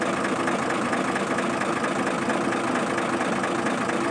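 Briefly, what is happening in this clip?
An engine idling steadily, a constant even drone with no change in speed.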